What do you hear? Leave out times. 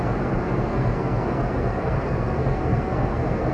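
Steady low hum and rumble of a train standing at a station platform, heard from beside the carriage.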